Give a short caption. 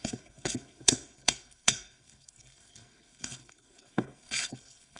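A metal spoon stirring thick biscuit batter in a mixing bowl: irregular clinks and knocks of the spoon against the bowl with soft scraping.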